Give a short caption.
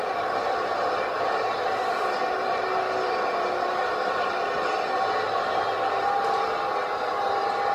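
Bulldozer's diesel engine running in a steady drone, with several held tones and no rises or falls in pitch.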